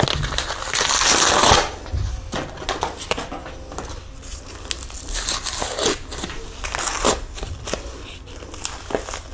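Cardboard wrapping being torn and picked off a molded block of cornstarch: irregular crinkling, tearing and crackling, with one sharp snap about one and a half seconds in.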